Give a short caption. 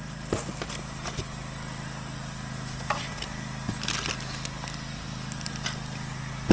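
Cardboard box flaps and plastic packaging being handled as parts are unpacked: scattered crackles, scrapes and small knocks.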